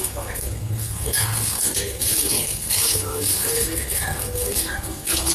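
Scissors snipping and plastic wrap crinkling as the wrapping is cut off boiled sausages in a bowl of water, with a few sharp clicks in two pairs.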